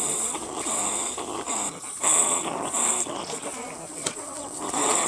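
Chickens clucking with low, growling calls, the warning sound hens make at a threat, here a rat caught in a wire cage trap. A high chirping comes and goes over it, dropping away for a second or so about three and a half seconds in.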